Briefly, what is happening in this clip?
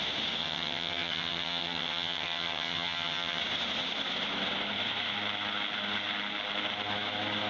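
Dornier 228's twin Garrett TPE331 turboprop engines running at taxi power: a steady high-pitched turbine whine over propeller drone. The pitch shifts as the aircraft taxis close past and swings round to line up for takeoff.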